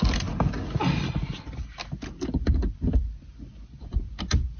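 Irregular knocks, thumps and rustling of a person climbing over the seats inside a car, with a heavier thump a little past halfway and a sharp click near the end.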